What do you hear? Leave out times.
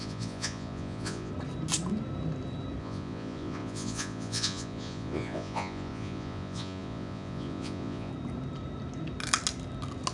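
Snow crab leg shells cracking and snapping as they are broken open by hand and with the teeth.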